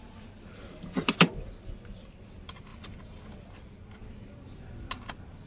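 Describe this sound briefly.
Metal clicks and clinks of a spanner working a car battery's negative terminal clamp as it is fitted on the post and tightened. There are a few scattered clinks.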